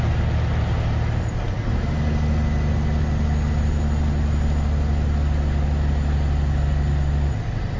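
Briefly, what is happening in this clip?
Semi truck's diesel engine running steadily under way, a loud low drone.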